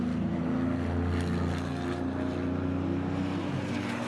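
Porsche 997 GT2 RS's twin-turbocharged 3.6-litre flat-six with an aftermarket Techart exhaust, driving past at speed and holding a fairly steady engine note, with a few short rasping bursts over it.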